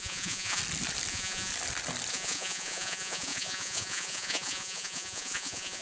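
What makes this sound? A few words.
pouring water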